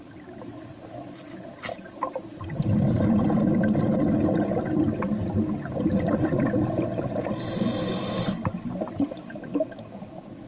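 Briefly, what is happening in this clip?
A scuba diver breathing underwater through a regulator: a short hiss on each inhale.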